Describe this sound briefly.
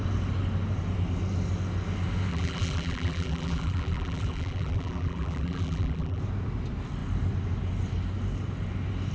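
Dump truck's diesel engine running steadily to drive the hydraulic hoist as the bed tips and the soil load slides out.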